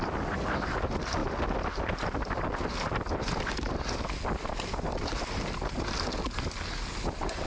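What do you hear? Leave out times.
Mountain bike descending a rough dirt downhill trail, with steady loud wind buffeting the camera's microphone over continuous tyre noise. Frequent short knocks and clatter come from the bike over rough ground.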